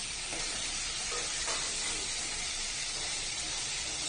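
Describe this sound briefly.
Chicken pieces sizzling steadily as they fry in hot oil in a kadhai over a low gas flame. A steel slotted spoon turns them, knocking and scraping against the pan with a few short clicks.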